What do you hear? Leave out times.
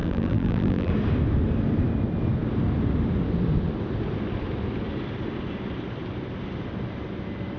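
Volvo FH13 540 wood chip truck's 13-litre six-cylinder diesel running as a steady low rumble while its tipper trailer unloads sawdust.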